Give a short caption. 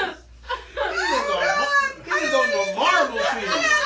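A group of adults laughing together.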